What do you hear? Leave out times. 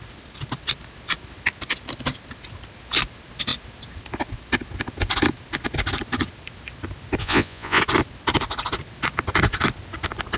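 Scattered small clicks, taps and scrapes of hands handling an opened Xiaomi Redmi 9 smartphone and its parts on a silicone repair mat.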